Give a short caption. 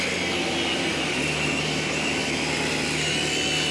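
Cordless angle grinder cutting through rusted steel anchor bolts at the concrete floor: a steady high whine whose pitch shifts as the disc bears into the metal.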